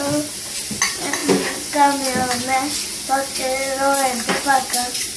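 A boy's voice making drawn-out, wordless sounds, with a falling glide near the end, over a metal fork clinking and scraping in a stainless steel bowl.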